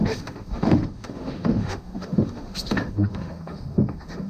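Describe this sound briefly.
Irregular knocks and clunks of a small wooden sailing boat's fittings as someone clambers aft and hauls up and locks the rudder, over a steady wash of water around the hull.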